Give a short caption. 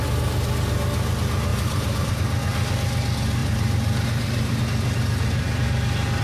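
CSX diesel freight locomotive horn.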